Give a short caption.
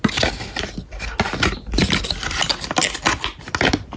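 Packaging being handled.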